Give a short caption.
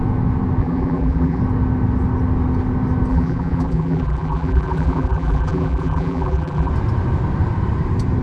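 Steady cabin hum inside a Boeing 737 MAX 8 waiting at the gate, with several steady tones over a dense low rumble.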